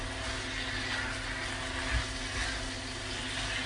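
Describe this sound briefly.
Stir-frying: a silicone spatula stirring tempe and potato crisps in a nonstick wok over a steady hum and hiss, with a few sharp knocks of the spatula against the pan.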